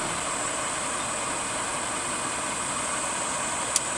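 Steady outdoor background noise, a constant hiss with a faint low rumble, and one sharp click about four seconds in.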